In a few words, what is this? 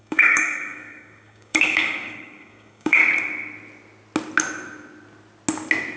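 plink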